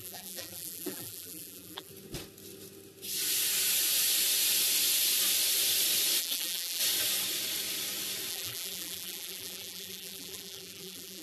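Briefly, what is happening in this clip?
Rice frying in a nonstick pan, stirred and scraped with a wooden spatula, with scattered light clicks.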